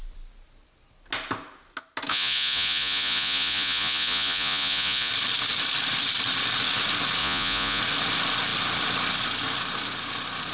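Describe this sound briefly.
A few short knocks.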